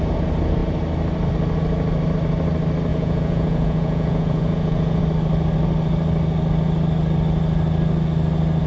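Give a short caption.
Peterbilt semi truck pulling a tanker at highway speed, heard from a car driving alongside: a steady diesel drone over tyre and road noise.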